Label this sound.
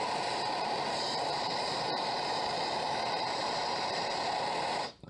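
gas torch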